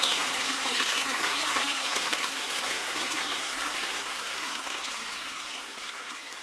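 Steady rushing, stream-like water noise, fading out gradually over the last few seconds.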